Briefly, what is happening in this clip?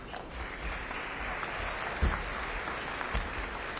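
Table tennis rally.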